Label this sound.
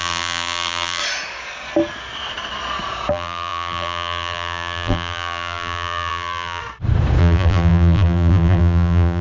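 power tool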